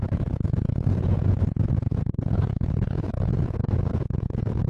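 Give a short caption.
City bus engine running with road noise, heard from inside the moving bus; the low engine note shifts a few times as the bus changes speed.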